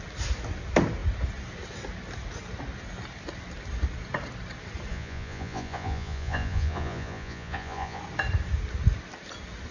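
Eating with the hand from a ceramic plate: fingers gathering rice and sauced chicken against the plate, with scattered light clicks, soft thuds and chewing.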